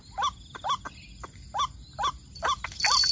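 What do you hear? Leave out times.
White-breasted waterhen calls.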